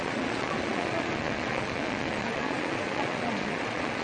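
Steady hissing background noise with faint voices in the distance; no gunshot.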